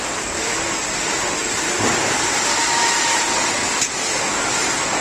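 Steady industrial machinery noise around a wire mesh welding line, with a faint whine in the middle and one sharp click about three and a half seconds in.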